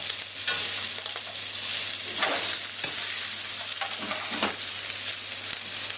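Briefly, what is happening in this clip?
Pieces of salmon sizzling steadily as they are stir-fried in a nonstick frying pan.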